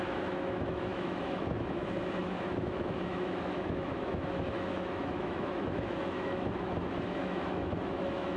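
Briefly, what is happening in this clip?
Tokyu 8500 series train running at steady speed, heard from inside the passenger car: a continuous rumble of wheels on rail with several steady motor hums, in the underground section near Shibuya.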